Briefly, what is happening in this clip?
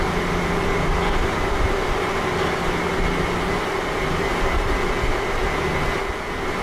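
Steady mechanical drone of machinery, a low rumble with a few constant hum tones over it.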